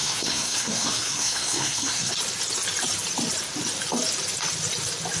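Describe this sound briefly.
Sliced onions, garlic, green chillies and curry leaves sizzling in hot oil in a kadai as they are sautéed, with a spatula scraping and knocking against the pan now and then.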